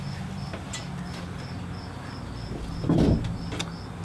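A steady low mechanical hum under an insect's high chirp, repeating evenly about three times a second. About three seconds in comes a short thump and scrape as a person sits down on a patio chair at a glass-topped table, with a few small clicks around it.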